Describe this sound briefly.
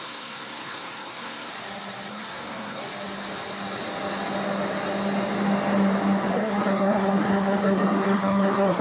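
Electric passenger trains at a station platform.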